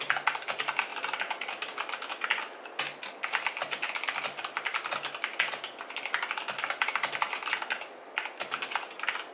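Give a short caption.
Fast typing on a mechanical keyboard with Zorro Black linear switches (a Cherry MX clone).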